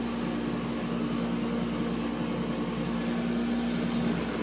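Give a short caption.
Ninja countertop blender running steadily, grinding dog food, rice, pumpkin and milk replacer into a thick puppy mush.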